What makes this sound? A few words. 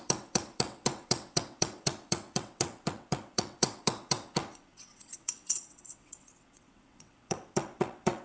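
mallet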